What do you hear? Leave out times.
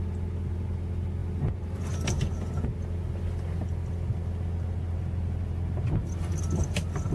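Steady low hum inside a car cabin, with the windshield wipers going.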